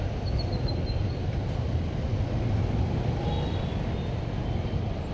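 Motorcycle traffic in a dense city street: a steady low rumble of the rider's Bajaj Pulsar 200NS single-cylinder engine mixed with the many motorcycles and cars crowding around it.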